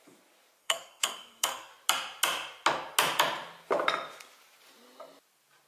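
A wood chisel being driven into a hardwood board by about nine sharp blows in quick succession, roughly two to three a second, chopping out a notch.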